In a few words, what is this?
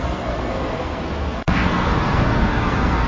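suspended railway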